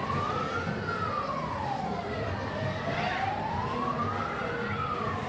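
Fire-truck siren wailing, its pitch sliding slowly up and down, a full rise and fall every few seconds.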